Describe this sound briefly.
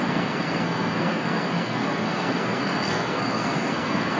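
Electric passenger train at a station platform, giving a steady, even running noise with a thin high whine throughout.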